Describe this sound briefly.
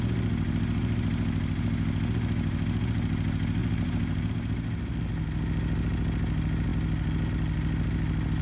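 Aprilia RSV4 RR's V4 engine breathing through an RP Tuning aftermarket exhaust, just after a cold start.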